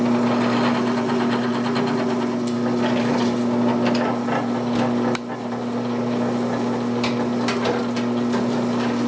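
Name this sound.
electric drill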